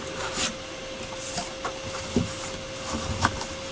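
Cardboard trading-card box being handled and opened: soft scrapes and light knocks, with one sharper knock about two and a half seconds in.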